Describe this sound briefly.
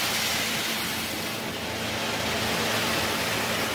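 Electric-motor-driven peanut shelling machine running steadily: a constant motor hum under the even rush of its blower fan.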